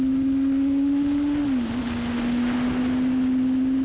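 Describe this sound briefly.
Motorcycle engine heard from a helmet-mounted camera, with road and wind noise. The revs fall as the bike slows.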